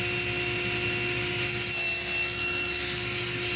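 Table saw running with its blade spinning freely, not cutting: a steady motor hum with a constant high whine and airy hiss.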